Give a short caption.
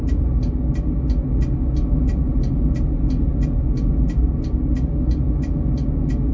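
Helsinki tram running with a steady low rumble.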